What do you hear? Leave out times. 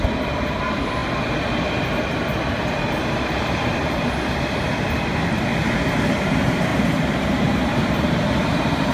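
Train running on rails.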